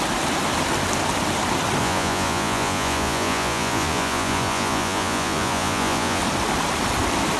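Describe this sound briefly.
River water rushing steadily over a low concrete weir, white water pouring down the spillway.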